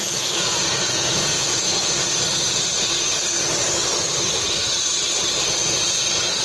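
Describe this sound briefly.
Helicopter turbine engine and rotor running steadily, a loud rushing hiss with a whine.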